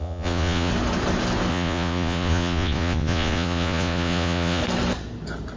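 Spicy stir-fried baby octopus sizzling in a nonstick pan, with a silicone spatula stirring and scraping and a steady low hum alongside. About four and a half seconds in, the sizzling cuts off, leaving a few light clicks of utensils on a plate.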